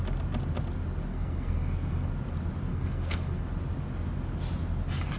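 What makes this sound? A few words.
keyboard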